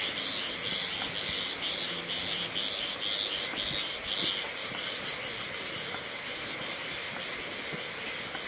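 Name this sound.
insects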